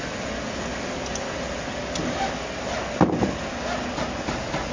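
An engine idling steadily, with a sharp knock a little past halfway and a louder low rumble starting near the end.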